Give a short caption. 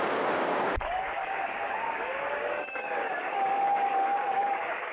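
FM amateur-radio transceiver's speaker hissing with receiver noise as the ISS downlink signal fades out.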